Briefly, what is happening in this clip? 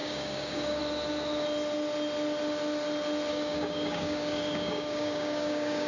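Akyapak plate rolling machine running as its rolls bend a steel plate into a cylinder: a steady mechanical drone with a held tone that wavers at times.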